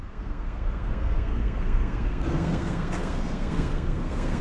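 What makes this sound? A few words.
vehicle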